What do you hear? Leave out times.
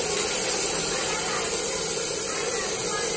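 Onion, tomato and yogurt masala with garam masala frying in oil in a metal pot, sizzling steadily.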